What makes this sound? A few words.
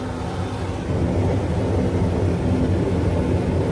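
gas burner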